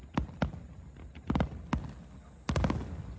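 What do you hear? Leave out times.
Aerial firework shells bursting in a rapid, irregular barrage.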